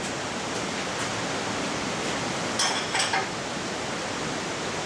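Steady rushing background noise, with two brief clicks about three seconds in.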